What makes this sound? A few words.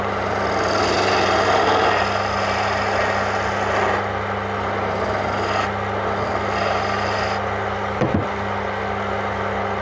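wood lathe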